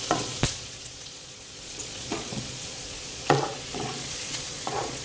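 Chopped garlic and ginger sizzling in hot sunflower oil in a nonstick frying pan, starting to brown, with a wooden spatula stirring them: a steady sizzle broken by about six scrapes and knocks of the spatula on the pan.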